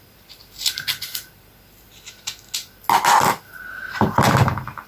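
Adhesive tape being pulled off its roll: a short faint rasping screech about a second in and a louder rapid ticking screech around four seconds in. Just after three seconds, sharp clicks and knocks of the tape roll and dispenser being handled on the cutting mat.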